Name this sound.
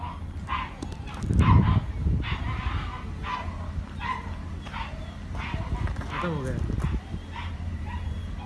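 dog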